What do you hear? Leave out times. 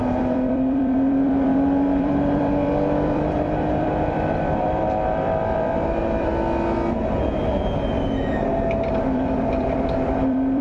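BMW E30 325i's straight-six racing engine heard from the cockpit, pulling hard with its pitch climbing steadily through each gear and dropping at two upshifts.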